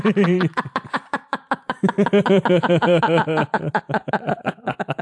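Two people laughing helplessly in rapid pulsing fits that come in waves, easing a little around the middle and picking up again.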